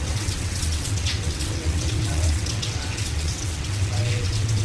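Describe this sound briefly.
Rain falling, with scattered pattering drops over a steady low rumble.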